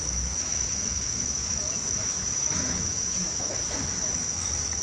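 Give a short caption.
Steady, unbroken high-pitched insect trill.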